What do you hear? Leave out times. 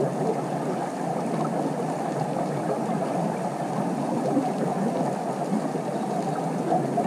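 Steady, muffled underwater ambient noise recorded at a sandy seabed, with a few faint clicks.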